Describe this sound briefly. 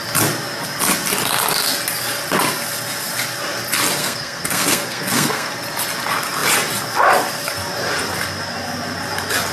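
Long kitchen knife slicing a flatfish fillet off the bones on a plastic cutting board: irregular short scrapes and clicks as the blade runs along the bones and touches the board, over a faint steady high tone.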